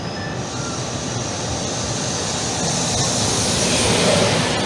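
Trenord TAF electric multiple unit pulling into an underground station platform, its running noise growing steadily louder as it nears.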